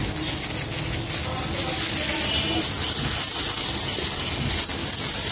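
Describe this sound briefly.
Thin plastic food-prep gloves crinkling and rustling as hands press and shape soft mango halwa on a plate.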